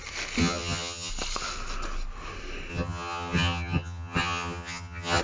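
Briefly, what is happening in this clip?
Paper crinkling and rustling as a fast-food paper bag and nugget wrapper are handled, in irregular bursts with small clicks, along with quiet eating sounds.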